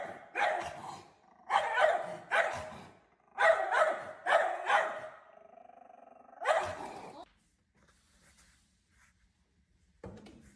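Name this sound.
dog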